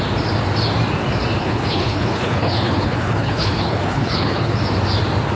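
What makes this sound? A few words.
bird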